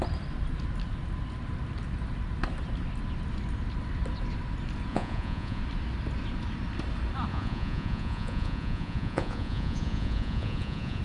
空軍十二村, Hsinchu City - Footsteps
in the park, Birds sound, Footsteps, Formerly from the Chinese army moved to Taiwans residence, Binaural recordings, Sony PCM D100+ Soundman OKM II
15 September 2017, ~06:00